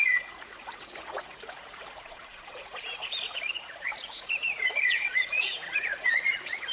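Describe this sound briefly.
Newly hatched great tit chicks cheeping in the nest box.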